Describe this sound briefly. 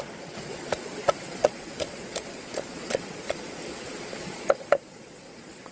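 Pestle pounding red chilies, garlic and salt into a paste in a wooden mortar.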